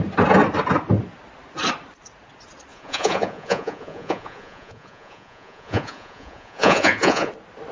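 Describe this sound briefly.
Small metal rigging hardware, a pulley block and a snap hook, being handled and fitted: a series of separate clicks, clinks and knocks on metal and wood.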